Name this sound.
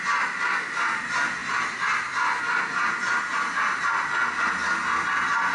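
model steam locomotive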